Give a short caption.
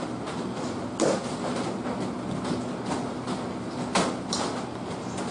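A few sharp clicks and crackles as the plastic-wrapped box of butter cookies is worked open with a small knife.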